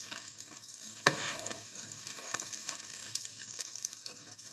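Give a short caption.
Hot shepherd's pie sizzling faintly in its baking dish while a metal spoon scrapes and clinks against the dish, several sharp strokes scattered through.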